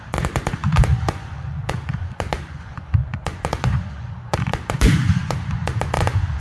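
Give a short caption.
Fireworks display: aerial shells and crackling low-level effects going off in a rapid, near-continuous series of bangs and crackles.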